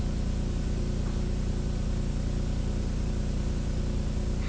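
Steady low hum with an even hiss over it, the background noise of an old film soundtrack. It holds level throughout, with nothing else standing out.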